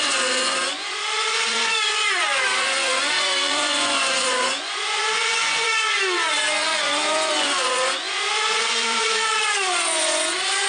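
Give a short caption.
Electric rotary cutters on a multi-spindle copy-carving duplicator cutting wooden blanks.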